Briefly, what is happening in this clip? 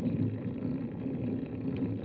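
Steady low noise of wind and rolling on a bicycle-mounted camera's microphone during a slow uphill climb, with a few faint clicks scattered through it.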